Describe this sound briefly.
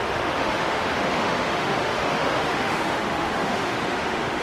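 Heavy ocean surf breaking against a rocky shore: a steady, unbroken wash of noise from large waves.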